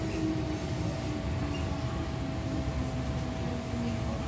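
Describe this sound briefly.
MTR Island Line M-Train heard from inside the car as it brakes into a station: wheel and running-gear rumble with the traction motors' whine falling steadily in pitch as the train slows to a stop, over a steady electrical hum.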